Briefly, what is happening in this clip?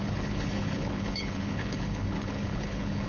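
Cauliflower florets dropped by hand into a pot of sizzling tomato masala, with light scattered clicks and knocks over a steady low hum.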